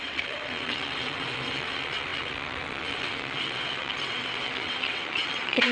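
Steady rushing background noise, with a few faint clicks. A short, sharp pitched sound begins near the end.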